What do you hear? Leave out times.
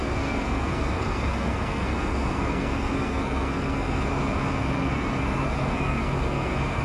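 Large farm machine engine running steadily.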